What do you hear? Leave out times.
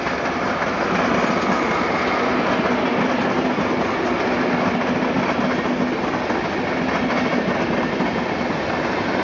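Push-pull train of silver DB coaches rolling past, pushed by a DB class 218 diesel-hydraulic locomotive.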